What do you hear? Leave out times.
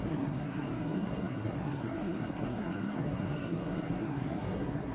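Steady hum of a Tos Hulin SKQ12 NC CNC vertical turret lathe under power.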